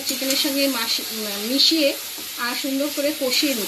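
Chicken in poppy-seed and green-chilli paste frying in a kadai as it is stirred, with a steady sizzle while the masala is sautéed down. A voice talks over it and is the loudest sound.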